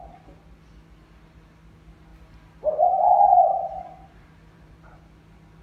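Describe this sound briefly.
Male spotted dove (cu gáy) in a cage cooing to call a hen.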